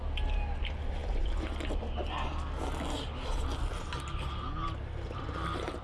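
People slurping noodle soup and drinking broth from stainless steel bowls, with chopsticks clicking against the metal bowls.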